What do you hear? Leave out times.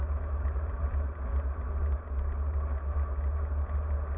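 Steady wind rumble on an action camera's microphone on a moving road bike, mixed with road bike tyres rolling on asphalt.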